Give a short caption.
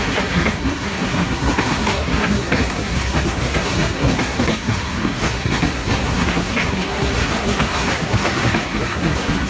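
Open-top hopper cars of a gravel train rolling steadily past at close range, their steel wheels clattering over the rail joints in a continuous loud rumble.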